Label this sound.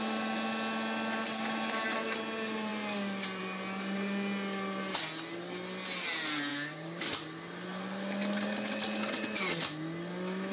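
juicer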